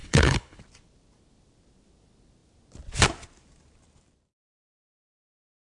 Sound effects > Objects / House appliances
paper-towel-tearing
A sheet of paper towel being torn. Recorded with Zoom H6 and SGH-6 Shotgun mic capsule.
kitchen, tear, towel, paper